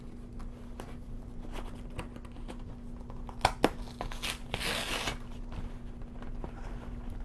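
Cardboard mailer box being handled and opened by hand: scattered clicks and rustling, with a longer tearing, scraping sound about four and a half seconds in.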